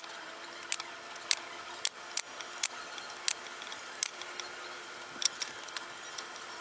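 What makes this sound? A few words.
nail gun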